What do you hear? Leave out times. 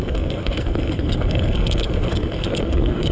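Mountain bike rolling down a loose stony track, heard from a camera riding on the bike: tyres crunching over gravel and rocks with a continuous rumble and many small rattles and knocks from the bike. One sharper knock stands out late on.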